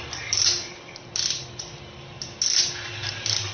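Short slurping sips of tea from a glass, a series of quick sips roughly a second apart.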